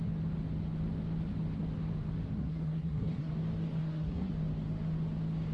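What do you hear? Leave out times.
Jet ski engine running at a steady, even pitch, with wind and water noise rushing over it.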